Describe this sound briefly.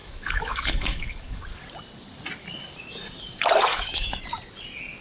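Shallow lake water splashing and sloshing as a foam-raft floating photo hide is pushed out from the shore, with small birds chirping. Later comes close sloshing of water with clicks and knocks against the raft and its camouflage netting.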